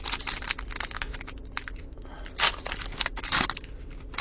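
Wrapper of an NBA Hoops trading card pack crinkling and tearing as it is opened, a run of quick crackles with louder rustles about halfway through and near the end.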